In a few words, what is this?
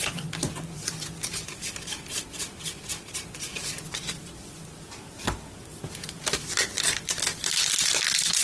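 booster pack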